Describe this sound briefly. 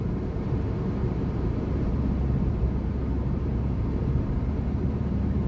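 Steady low rumble of engine and tyre noise inside a car's cabin while it drives along a highway.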